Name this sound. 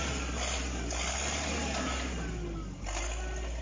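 tractor engine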